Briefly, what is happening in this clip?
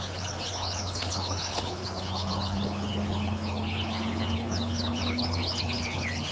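Several small birds singing and chirping over one another, quick short notes that keep going throughout, over a steady low hum.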